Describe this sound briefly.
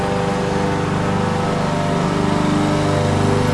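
Lawn mower running steadily while mowing grass, its motor hum wavering slightly in pitch and loudness.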